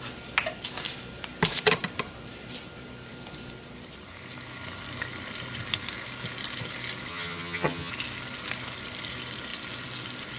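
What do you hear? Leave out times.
Oil sizzling steadily as spoonfuls of donut batter deep-fry in a pan, with a few sharp clicks and knocks.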